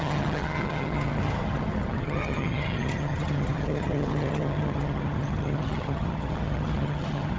Liebensteinerstr., Marzahn, Berlin, Deutschland - flagpol at supermarket, ambience
Berlin Marzahn, residential area, street ambience on a sunday afternoon, a flag pol squeaks, some distant voices
(SD702, AT BP4025)